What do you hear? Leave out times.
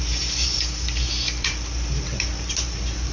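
Air mattress pump running with a steady low hum while it is handled.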